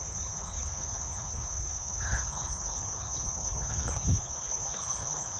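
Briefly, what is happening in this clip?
Insects trilling in one steady, unbroken high-pitched tone, with faint low rumble and a couple of soft bumps from the handheld camera.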